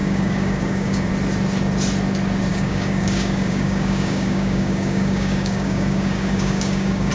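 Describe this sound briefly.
Steady low room hum, with a few faint scattered clicks of a laptop keyboard being typed on.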